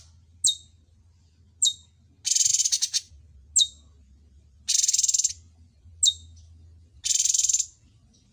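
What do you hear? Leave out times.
Cucak cungkok (orange-bellied leafbird) singing.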